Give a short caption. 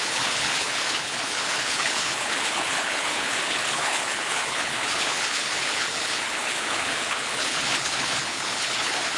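Heavy shower of hail mixed with rain falling: a steady, even hiss with no let-up.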